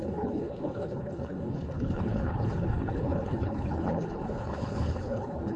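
Steady, muffled water noise: a dense low rumble with no clear pitch.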